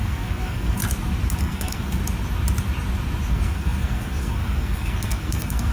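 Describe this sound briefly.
Laptop keyboard typing.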